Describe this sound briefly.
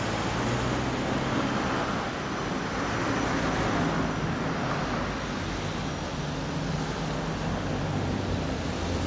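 Kawasaki Z1000's inline-four engine idling steadily through an LCI Parts titanium slip-on muffler, swelling slightly a few times.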